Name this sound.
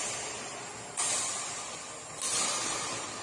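badminton racket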